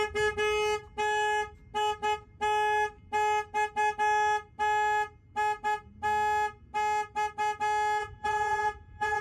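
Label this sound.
truck horn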